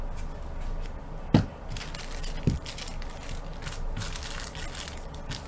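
Foil trading-card pack wrappers crinkling and tearing as they are handled, with two thumps about one and a half and two and a half seconds in.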